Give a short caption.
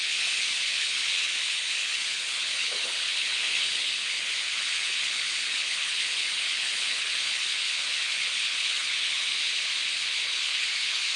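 Stovetop pressure cooker releasing its steam through the vent after the heat is turned off: a steady, loud hiss.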